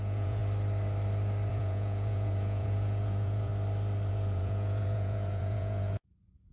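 Hangkai 12 hp outboard motor running steadily at speed, pushing the boat through the water. It cuts off abruptly near the end.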